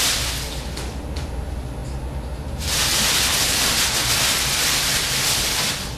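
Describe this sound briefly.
Paper rustling.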